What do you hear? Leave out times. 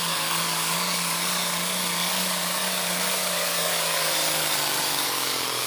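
Hot farm class John Deere pulling tractor's diesel engine running flat out while it drags the weight sled.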